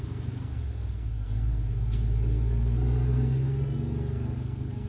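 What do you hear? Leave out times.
Semi truck's diesel engine pulling away under load, heard from the cab: the engine note swells, eases off and swells again as it picks up speed.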